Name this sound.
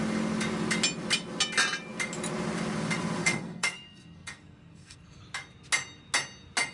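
angle grinder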